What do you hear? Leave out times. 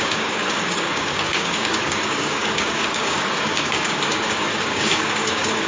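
Computer keyboard keys clicking slowly and unevenly as a home-row drill is typed, over a steady background hiss.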